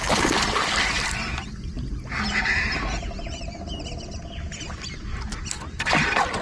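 A hooked peacock bass splashing at the water's surface as it fights on the line, in a few separate bursts, with one sharp click a little after the middle.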